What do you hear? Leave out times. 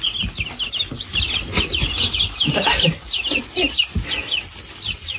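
A brood of young chicks peeping non-stop: many short, falling, high-pitched cheeps overlapping, a few louder than the rest, over soft rustling and light thumps in the wood shavings.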